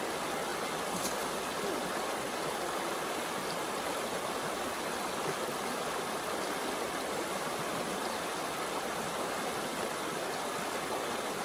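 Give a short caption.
Shallow river rushing over rocks in whitewater rapids: a steady, even rush of water.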